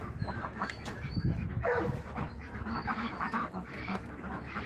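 A flock of domestic ducks quacking and calling, with one louder call about one and a half seconds in.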